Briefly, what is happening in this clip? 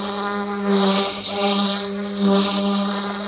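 OMP M2 V2 electric RC helicopter in flight: a steady, high buzzing whine of its motor and rotors that holds nearly one pitch.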